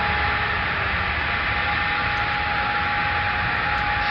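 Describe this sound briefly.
N scale model freight cars rolling steadily along the track: a constant rolling hiss with a faint steady whine.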